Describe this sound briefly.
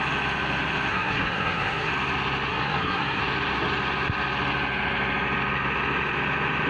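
Sumitomo crawler excavator's diesel engine running steadily as the arm and bucket work a ditch bank, with a steady high whine over the engine note.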